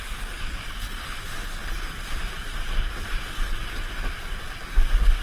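Steady rush of water past a windsurf board under sail, with wind buffeting the microphone in a low rumble that grows heavier near the end.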